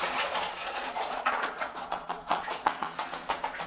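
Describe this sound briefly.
Metal straightedge worked back and forth across wet concrete, a quick rhythmic scraping, as a floor screed is leveled along the foot of a wall.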